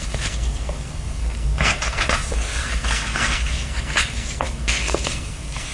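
Pages of a paperback picture book being turned and handled: paper rustling from about two seconds in, with several sharp crinkles and taps.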